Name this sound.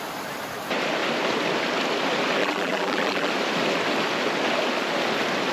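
stream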